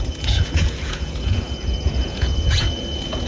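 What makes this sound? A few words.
swing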